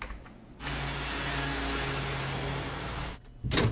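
Laptop keys clicking briefly, then a desktop inkjet printer running for about two and a half seconds, a steady motor noise with a low hum that cuts off sharply. A loud short clatter follows near the end.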